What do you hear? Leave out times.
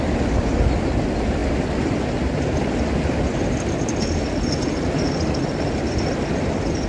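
Steady rush of flowing water, an even noise without breaks.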